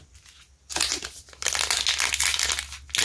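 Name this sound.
card pack wrapper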